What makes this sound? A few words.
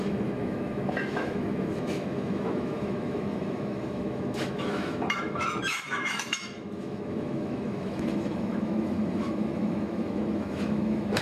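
power hammer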